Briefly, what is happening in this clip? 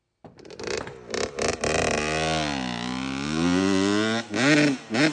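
A few faint clicks of parts being handled.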